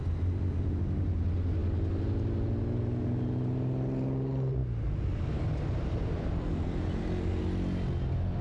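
Street traffic with a heavy road vehicle's engine accelerating: its pitch climbs, drops sharply about four and a half seconds in as it changes gear, then climbs again.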